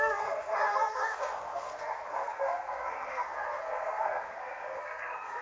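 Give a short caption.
Hunting hounds bawling and howling on the fresh track of deer just after being turned loose, several voices overlapping and growing steadily fainter as they run off.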